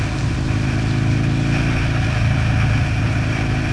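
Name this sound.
motorcycle engine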